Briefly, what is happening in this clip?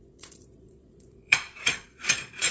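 A metal ladle and serving fork clink and scrape against a stainless steel cooker pot and a china platter as pot roast and potatoes are served.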